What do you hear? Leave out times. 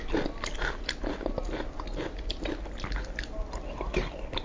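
Close-miked biting and chewing of crunchy whole single-clove garlic: a steady run of crisp crunches.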